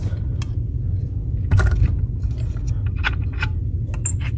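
Scattered light clicks and taps of small tools and parts being handled on a rubber repair mat, over a steady low hum; the sharpest tap comes nearly two seconds in, and a few more follow around three seconds in.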